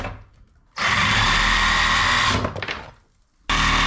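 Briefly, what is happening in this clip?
DeWalt corded reciprocating saw (Sawzall) cutting spacer stock clamped in a vise. Two short trigger blips come first.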